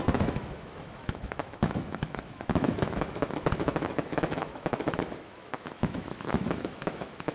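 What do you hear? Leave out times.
Professional aerial fireworks display, shells of up to 4 inches.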